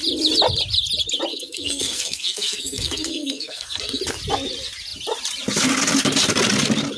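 Domestic pigeons cooing in low, repeated calls, with high peeping from young chicks near the start. A louder rustling noise comes about five and a half seconds in.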